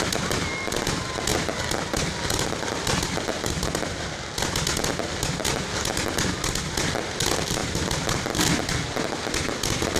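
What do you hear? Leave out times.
Fireworks going off a few metres away: a dense, continuous crackle of rapid bangs and pops.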